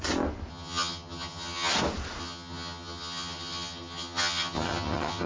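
Fabric rustling and a series of short scratchy noises as a cold-therapy knee pad and its compression strap are wrapped and pressed down around a knee, the loudest about one and a half seconds in and a cluster near the end.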